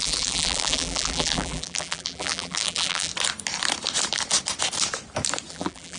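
Crinkly purple plastic blind-bag wrapper being handled, cut with scissors and pulled open: a fast run of sharp crackles and rustles, with a louder flurry near the end.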